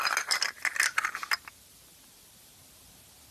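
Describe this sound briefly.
Hard plastic surprise-egg capsule being handled and opened.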